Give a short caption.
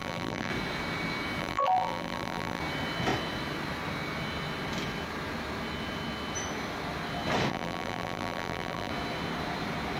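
Steady mechanical hum of a Mori Seiki SV-400 CNC machining center, with several steady tones.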